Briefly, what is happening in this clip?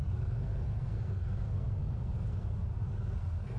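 Small motorcycle on the move, its engine running under a loud, steady low rumble of wind on the bike-mounted microphone, with other motorbikes close around.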